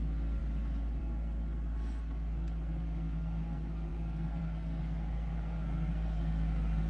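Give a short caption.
Mini excavator's diesel engine running steadily under hydraulic load as the machine works its arm and swings.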